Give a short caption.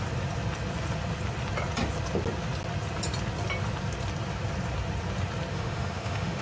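A pot of kimchi and Spanish mackerel stew simmering on a gas stove, a steady bubbling crackle over a low rumble.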